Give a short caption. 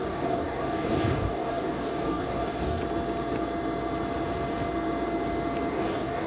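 Steady machine hum with a constant tone, and a few faint ticks over it.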